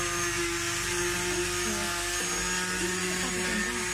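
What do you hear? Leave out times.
Electric angle grinder fitted with a sanding disc, running steadily against the edge of a wooden board: a constant motor whine over a rough sanding hiss.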